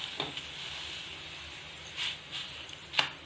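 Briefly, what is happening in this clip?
A thepla frying in oil on an iron tawa sizzles steadily while a steel spatula presses and scrapes it against the pan. The metal makes scattered clicks.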